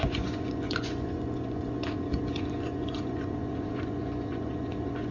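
Soft chewing and a few light clicks of a metal fork as kimchi is forked onto a sandwich; the sharpest click comes about a third of half a second in. A steady low hum lies underneath.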